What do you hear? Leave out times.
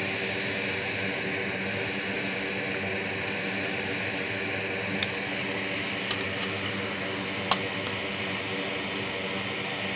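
Steady hum of a small electric fan.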